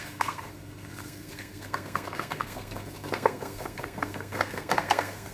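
Flour poured from a paper bag into a cup: soft crinkling of the bag and a light patter of flour, in scattered small rustles, with a knock right at the start.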